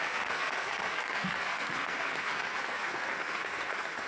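Audience applauding: many hands clapping in a dense, even patter that starts to die away near the end.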